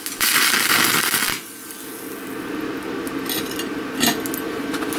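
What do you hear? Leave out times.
A 7018 stick-welding electrode arcing at about 100 amps: harsh crackling hiss in several separate bursts, each cutting out abruptly and starting again. The rod is hard to start and keep lit.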